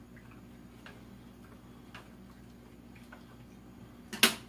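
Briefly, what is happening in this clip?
Tableware clicking and knocking at a meal.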